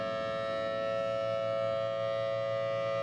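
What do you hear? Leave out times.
Federal Signal Thunderbolt 1000T civil defense siren sounding a steady, loud wail. Its rotator is broken, so the horn stays pointed one way and the sound holds even instead of sweeping louder and softer.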